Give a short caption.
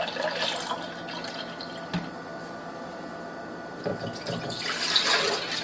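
Soup base of vegetable stock and tomato puree being poured, splashing into blender jars in three spells.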